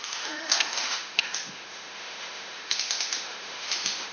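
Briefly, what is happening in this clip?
Plastic candy wrappers crinkling and clicking as small hands rummage in a bowl of wrapped candy and carry a piece off. The sound is a string of short, quick clicks and rustles that comes in clusters.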